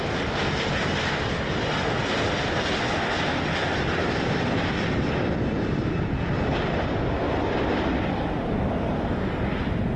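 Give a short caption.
Takeoff of an Embraer E175 regional jet.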